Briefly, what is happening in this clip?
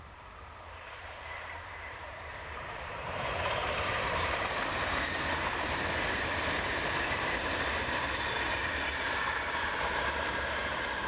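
PKP Intercity ED250 Pendolino electric high-speed train passing at speed.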